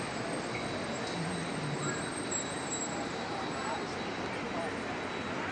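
Steady outdoor city ambience: a constant hum of road traffic with faint chatter of distant voices.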